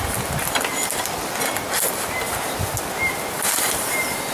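Small plastic and metal clicks and scrapes from a pistol crossbow being handled while its bow limb is fitted, with a sharper click about two seconds in and a cluster of clicks near the end. Faint bird chirps recur in the background.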